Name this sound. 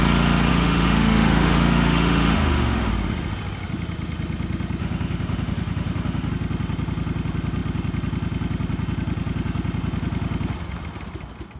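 lawn tractor engine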